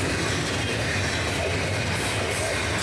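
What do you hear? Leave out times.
Double-stack intermodal freight train's container well cars rolling past at speed.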